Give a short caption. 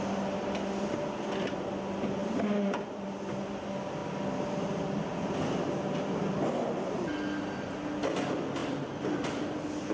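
Cold roll forming machine making steel shelf backplane profiles, running with a steady motor hum and scattered metallic clanks and knocks from the punching die and the moving steel strip.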